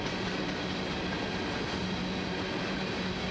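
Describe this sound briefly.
Freight train cars rolling past steadily, their wheels running on the rails with some clickety-clack over a steady low hum.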